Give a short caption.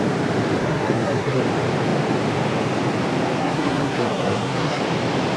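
Ocean surf.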